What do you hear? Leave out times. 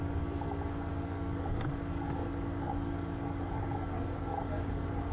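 Steady electrical mains hum with faint background hiss.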